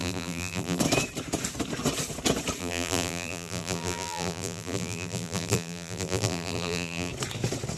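Footsteps walking across grass and dry straw, a steady series of soft thuds and crunches, with a short rising chirp high up every second or two.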